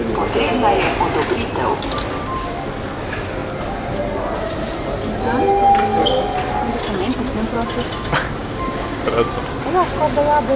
Nova Gorica, Slovenija, Kulandija - 300e mi je malo preveč...